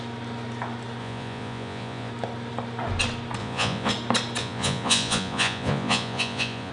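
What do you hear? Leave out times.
Knife clicking and knocking against a cutting board and chicken bone as a leg is cut from the thigh at the joint.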